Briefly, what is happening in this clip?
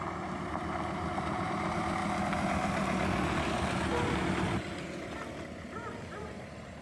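Volkswagen Transporter T5 pickup's 2.5 TDI five-cylinder turbodiesel driving slowly, with its tyres on gravel.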